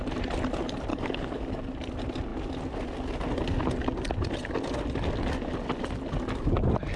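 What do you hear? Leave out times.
Mountain bike descending a rough dirt trail at speed: the tyres roll and scrub over the ground, the bike clacks and rattles over bumps again and again, and a steady hum runs underneath.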